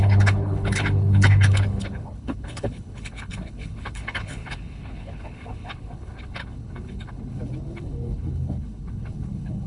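Hand wrench working the lower-unit bolts of an outboard: sharp metal clicks and scraping, with a steady low hum that stops about one and a half seconds in. After that come fainter scattered ticks and handling noises.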